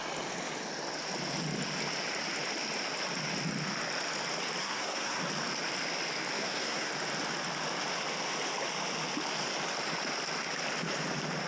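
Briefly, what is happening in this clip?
Steady rushing and splashing of a water jet spraying from a pipe onto the pond's surface.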